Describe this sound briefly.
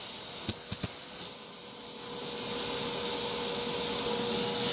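Dry kidney beans poured and spread by hand on a shag rug, rattling and pattering in short bursts.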